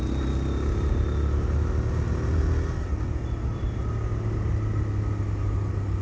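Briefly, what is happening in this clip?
TVS Raider 125's single-cylinder engine running steadily while the motorcycle is ridden, under heavy wind rumble on the microphone.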